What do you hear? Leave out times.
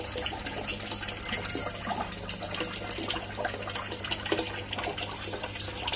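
Water running and splashing into an aquarium tank: a steady flow with many small splashes.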